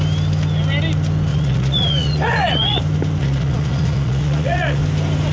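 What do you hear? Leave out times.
A steady low engine drone.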